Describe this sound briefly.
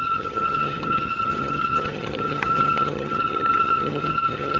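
Continuous riding noise: wind and the rumble of tyres on a snowy road, with a steady high whine.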